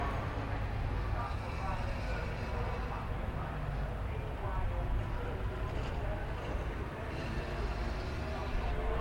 Towcester, UK - british motorcycle grand prix 2022 ... moto grand prix ...
british motorcycle grand prix 2022 ... moto grand prix free practice one ... dpa 4060s clipped to bag to zoom h5 ... wellington straight adjacent to practice start ...